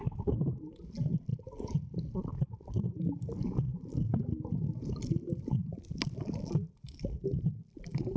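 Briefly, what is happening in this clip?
Muffled underwater sound picked up by a camera in its housing: a low, continuous rumbling water noise with many small clicks scattered through it, and gurgling as bubbles rise past the diver.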